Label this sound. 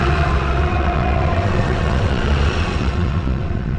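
freight train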